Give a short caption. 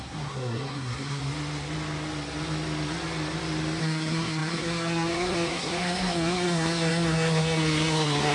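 Dodge Ram's Cummins diesel under full throttle pulling a sled.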